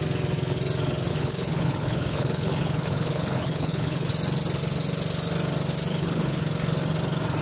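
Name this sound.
boat engine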